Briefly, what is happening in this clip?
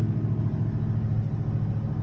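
John Deere 8850 tractor's V8 diesel engine running steadily under ploughing load, heard from inside the cab as a loud drone with hiss.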